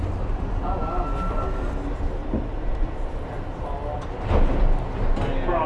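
Interior rumble of an R62A subway car rolling along the platform as the train slows into a station, with a thin steady whine for about a second early in the stop.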